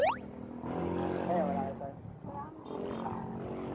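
A quick rising whistle-like glide right at the start, then voices talking indistinctly over a steady low hum.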